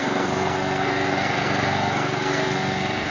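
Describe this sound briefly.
Honda IZY HRG 466 SK petrol walk-behind lawn mower running steadily while cutting grass.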